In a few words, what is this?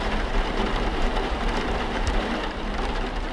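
rain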